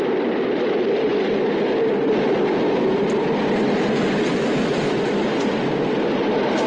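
Strong blizzard wind blowing steadily, a dense rushing noise with a low moaning tone in it.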